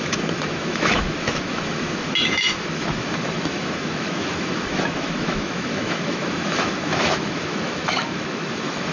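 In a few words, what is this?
camp gear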